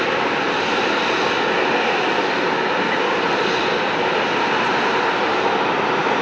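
Jet airliner engines giving a steady, loud rush of noise.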